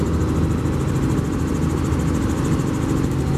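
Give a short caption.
Helicopter in flight heard from inside the cabin.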